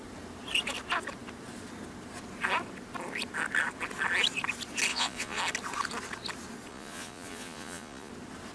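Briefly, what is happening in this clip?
Budgerigar chatter played in reverse.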